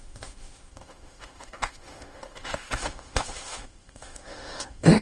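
Stiff printed cards being handled and flipped through in the hands: soft paper rustles, slides and light taps. Near the end a short voice sound falls in pitch.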